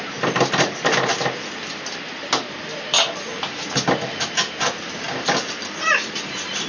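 Irregular clicks, taps and light knocks of a metal-and-glass side window frame being worked loose from a VW bus's window opening by hand, with a short squeak about six seconds in as the frame comes free.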